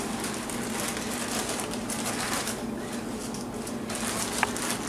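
Clear plastic bag crinkling and rustling as hands work inside it, an irregular crackle, with a faint steady hum underneath.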